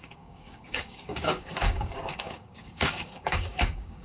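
Disc cases being handled in a box set: a handful of short knocks and rustles, the loudest about two and three seconds in.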